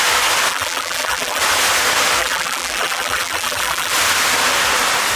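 Fish deep-frying in hot oil: a steady, even sizzle that fades out near the end.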